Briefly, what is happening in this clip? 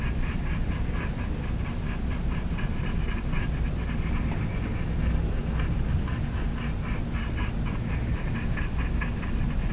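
Small artist's brush dabbing acrylic paint onto hardboard in quick short strokes.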